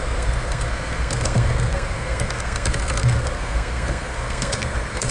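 Computer keyboard typing: scattered key clicks in short runs, with brief pauses between them.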